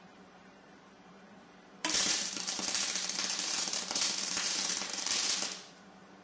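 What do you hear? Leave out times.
Hobart Handler 175 gas-shielded MIG welder's arc on a steel tube.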